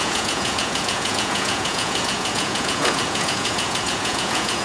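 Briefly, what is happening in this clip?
Automatic snack bar feeder and packing machine running at speed, its belt conveyors carrying chocolate bars: a steady, dense mechanical clatter with a faint high whine.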